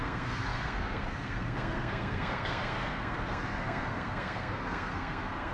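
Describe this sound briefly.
Ice hockey game in an indoor rink: a steady hiss and low hum of the arena, with now and then skate blades scraping the ice.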